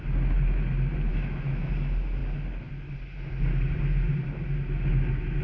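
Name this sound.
ocean waves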